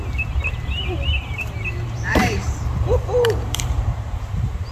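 A cornhole bag lands with a sharp slap on a wooden cornhole board about two seconds in, followed by a lighter knock a little over a second later. A bird chirps repeatedly in the background.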